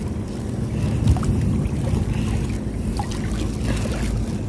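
Shallow seawater sloshing gently with a few small splashes and ticks as a hand feels through the sand for clams, over a steady low rumble.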